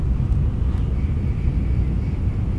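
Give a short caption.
Steady low rumble of a Shinkansen train running at speed, heard from inside the passenger cabin.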